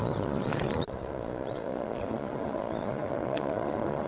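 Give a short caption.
Steady distant drone of a large military hovercraft's engines and propellers.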